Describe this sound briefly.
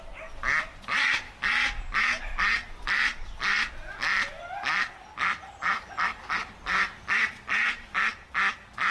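Domestic ducks quacking.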